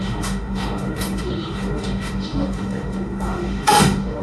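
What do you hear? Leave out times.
Spoon scraping the flesh and seeds out of a halved pumpkin, a run of short scrapes and clicks over a steady low hum.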